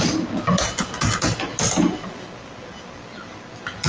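Computer keyboard being typed on, with quick keystrokes for about two seconds, then a pause, then a few more keystrokes near the end.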